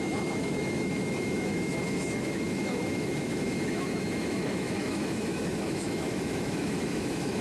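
Boeing 767-300ER's jet engines at takeoff thrust, heard inside the cabin beside the wing: a steady loud rumble with a thin high whine over it, as the airliner rotates and lifts off the runway.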